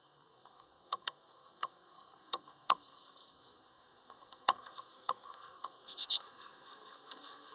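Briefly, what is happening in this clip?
Great tit pecking and hammering at seed on a wooden stick perch: irregular sharp taps, some in quick runs. Faint high chirping runs underneath.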